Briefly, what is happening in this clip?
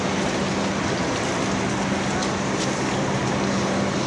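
A motor running steadily with a constant hum under even, rushing machinery noise, with a few faint clicks.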